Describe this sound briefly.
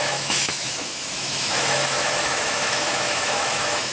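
Card friction feeder machine running.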